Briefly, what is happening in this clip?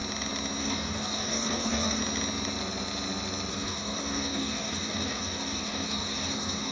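Quadcopter's four Suppo 2212 1200kv brushless outrunner motors spinning 8x4.5 GemFan propellers in flight.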